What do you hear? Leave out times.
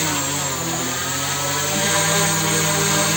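The two propeller motors of a V-Copter Wing L100 twin-rotor drone running while it is held in the hand, a steady whirring hum.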